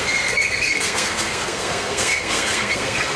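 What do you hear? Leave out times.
Freight train tank cars rolling past on steel wheels: a steady rumble with clicking as the wheels cross rail joints.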